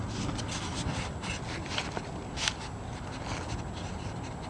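Close crackling rustles and scrapes over a steady low rumble, with one sharper crackle about two and a half seconds in.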